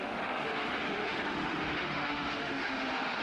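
Hawker Hurricane's Rolls-Royce Merlin V12 engine and propeller running at a steady drone as the fighter flies past overhead.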